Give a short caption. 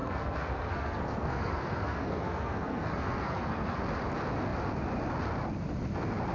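Wind buffeting a helmet-mounted action camera's microphone while a snowboard rides fast through deep powder.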